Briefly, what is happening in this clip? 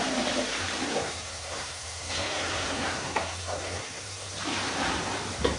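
Plastic dipper scooping water in a tall galvanized metal bucket: light sloshing with a few scattered knocks and clunks, over a faint low hum.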